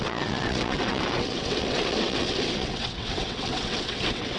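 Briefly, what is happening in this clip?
Wind buffeting a skier's camera microphone during a run downhill, mixed with the hiss and scrape of skis sliding on packed snow.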